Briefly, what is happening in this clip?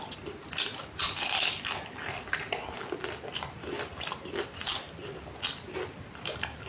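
Close-miked chewing and mouth sounds of a person eating chole with puri: wet smacks and sharp clicks at an irregular pace.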